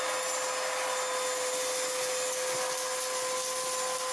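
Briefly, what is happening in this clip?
Silvercrest 22.2 V cordless cyclonic stick vacuum switched on.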